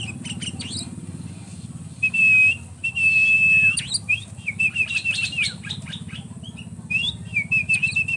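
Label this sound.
whistling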